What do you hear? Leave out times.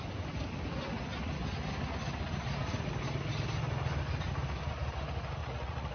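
Công nông farm truck's single-cylinder diesel engine chugging.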